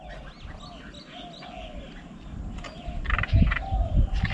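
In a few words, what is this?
animal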